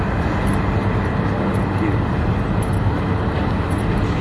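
Steady street traffic noise: an even, constant rumble and hiss of vehicles with no single event standing out.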